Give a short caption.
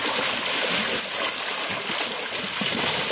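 Water sloshing and splashing as an Asian elephant wades about in a muddy pond, an uneven rushing noise that swells and fades.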